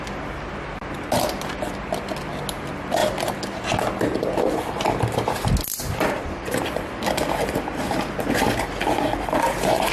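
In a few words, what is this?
plastic packaging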